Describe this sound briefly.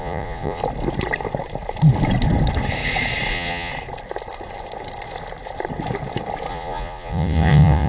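Scuba diver breathing through a demand regulator underwater.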